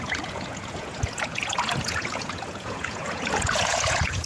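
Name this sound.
water lapping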